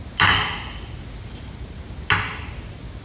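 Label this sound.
milling machine spindle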